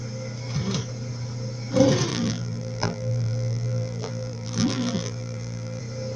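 Sewing machine stitching through layers of fabric and clear plastic, its motor running steadily and a little faster about halfway through. There are a few brief rustles as the work is shifted under the needle.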